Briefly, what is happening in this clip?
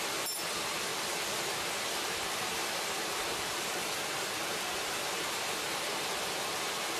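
Corded airhood portable range hood's fan running on its top setting 3: a loud, steady rush of air with faint whine tones, insanely loud. Butter sizzles in the stainless steel pan as it is spooned over a searing steak.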